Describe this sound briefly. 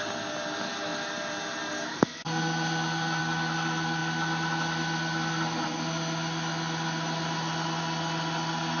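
Roland MDX-40 desktop mill engraving a sign blank: its spindle and motors run with a steady multi-tone whine and hum, and a higher whine comes and goes.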